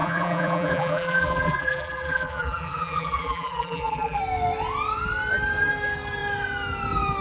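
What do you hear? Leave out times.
Fire truck siren.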